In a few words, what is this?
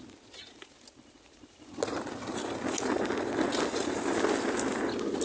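bird chicks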